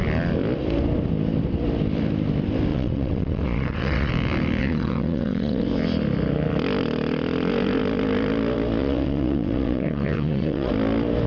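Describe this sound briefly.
Motocross dirt bike engine heard on board, revving up and dropping back over and over as the rider accelerates, shifts and backs off around the track.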